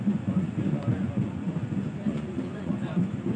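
Steady, loud rumble of a moving passenger train heard from inside the carriage, with faint voices underneath.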